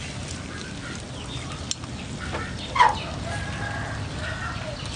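Chickens clucking, with one loud, sharp call about three seconds in and fainter calls after it.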